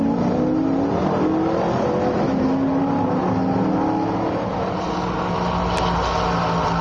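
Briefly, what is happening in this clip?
NASCAR stock-car V8 engines running loudly at a steady speed.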